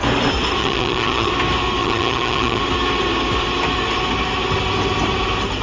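Heavy wrecker tow truck's engine running steadily, with a thin steady whine that stops near the end.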